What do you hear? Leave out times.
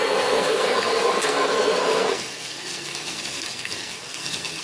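Radish cake and bean sprouts sizzling on a large flat iron wok while a metal spatula scrapes and turns them, with sharp scraping clicks.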